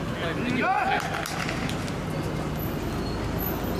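A player's voice calling out briefly across an outdoor football court about half a second to one and a half seconds in, with two sharp knocks close together, over a steady low background hum.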